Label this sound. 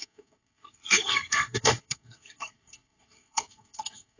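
fork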